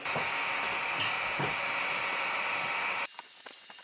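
Heat gun blowing steadily to shrink heat-shrink tubing over a freshly crimped battery-cable lug, with a few light knocks from handling the cable. The blowing stops abruptly about three seconds in.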